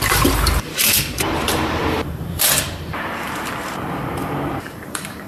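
Kitchen handling sounds: a few sharp knocks and clicks, the loudest about two and a half seconds in, then lighter ticks near the end. They come from a bag of bread being taken out of a metal bread bin and a table knife spreading jam on bread on a plate.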